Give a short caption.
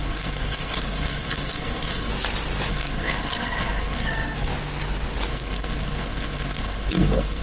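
A 3x3 speed cube clicking rapidly as its layers are turned fast in a timed solve.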